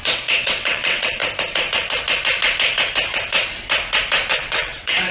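Large kitchen knife chopping rapidly through a bundle of long hair, the blade knocking on a ceramic tile floor about four or five times a second, the knocks getting louder near the end.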